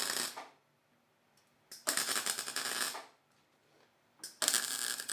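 MIG welder laying short welds on a steel go-kart frame: three bursts of crackling arc, each about a second long, with quiet pauses between.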